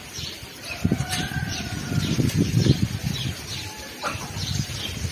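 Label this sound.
bird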